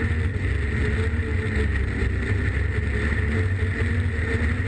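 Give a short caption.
Streetstock race car's engine running hard at racing speed, heard from inside the cabin: a loud, heavy rumble whose pitch rises and falls repeatedly as the car accelerates and lifts around the laps.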